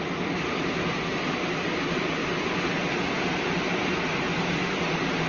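Tesla Model Y's climate-control fans blowing on high, a steady rush of air inside the cabin, as the heat-pump system preheats the car.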